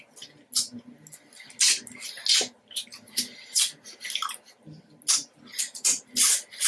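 Close-miked wet chewing of juicy fruit: irregular smacks and squishes, several a second at times.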